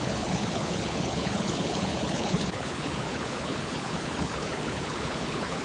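Steady, even rush of running water, with one faint click about two and a half seconds in.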